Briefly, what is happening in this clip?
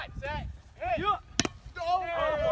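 Teenage boys shouting and calling out during a volleyball game.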